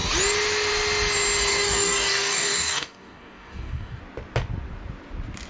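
Bauer 20V cordless drill drilling a pilot hole through a brass hinge into plywood: the motor spins up quickly to a steady high whine for about three seconds, then stops abruptly. A couple of short knocks follow about a second and a half later.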